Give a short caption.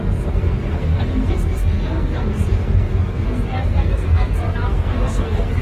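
Inclined lift cabin climbing the ski-jump hill, with a steady low rumble of its running, and people talking indistinctly in the cabin.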